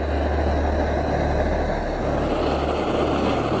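Handheld gas blowtorch burning steadily, its flame directed onto a small limestone sample to heat it. A continuous, even hiss and rumble with no change in level.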